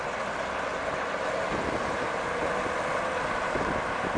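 A 1980 Buick Riviera driving slowly past on pavement: a steady mix of engine and tyre noise with no sharp events.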